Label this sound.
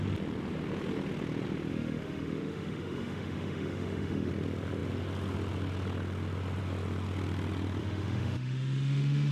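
aircraft engine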